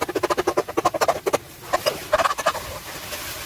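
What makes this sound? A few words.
frying pan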